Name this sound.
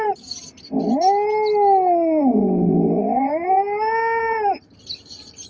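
cat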